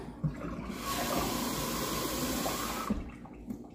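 Water running from a tap for about two seconds, starting about a second in and shutting off just after three seconds.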